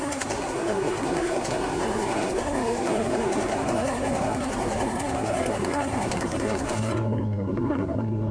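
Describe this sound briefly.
2012 Mustang GT California Special's 5.0-litre V8.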